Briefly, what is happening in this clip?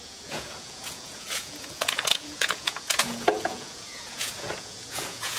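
A woven plastic sack rustling.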